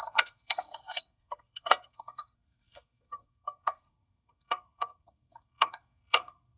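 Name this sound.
pipe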